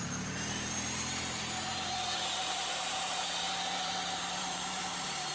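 A corded chop saw switches on and spins up alongside an already running angle grinder, while the Honda EU2000i inverter generator's engine, fed by propane, revs up within about a second to carry both. The generator is being asked for more than its rated output and keeps running without tripping.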